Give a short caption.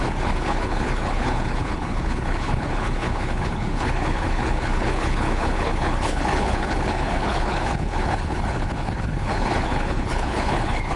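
Heavy diesel truck engine running steadily at idle.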